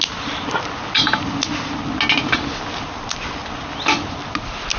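Metal camp cookware and utensils clinking and knocking together: a string of sharp, irregular clinks, the loudest near the start.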